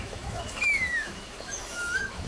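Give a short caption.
Birds calling outdoors: a handful of short whistled chirps that slide up or down in pitch.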